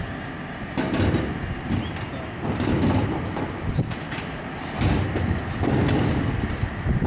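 Aluminium mounting rails knocking and scraping on corrugated steel roof sheeting as they are set down and moved, several separate knocks over a steady low rumble.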